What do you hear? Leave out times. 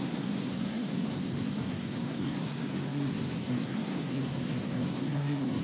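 Rolls-Royce Merlin 27-litre liquid-cooled V-12 aero engine running loud and steady on a test stand, exhausting through short open exhaust stubs.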